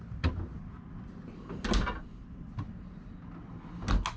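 Doors of a three-way RV refrigerator being swung shut: two solid thumps, about one and a half seconds in and again near the end, with a few small clicks around them.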